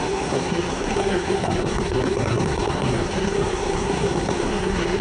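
CNC machine handwheel being cranked by hand, giving a quick, even run of small detent clicks about one and a half seconds in, then a couple of single clicks near the end, over a steady machine hum.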